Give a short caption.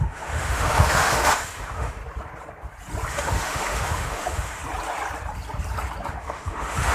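Small sea waves washing in the shallows.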